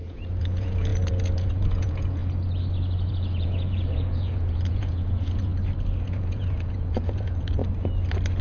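Steady low rumble, as of wind on the microphone, with scattered light clicks and knocks from a climber moving up the rock and his gear, denser near the end.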